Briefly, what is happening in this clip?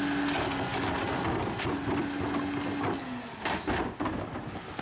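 Hino-chassis New Way mini rear-load garbage truck running with a steady hum.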